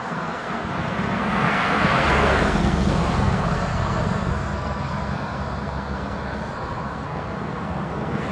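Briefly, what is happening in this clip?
Road traffic.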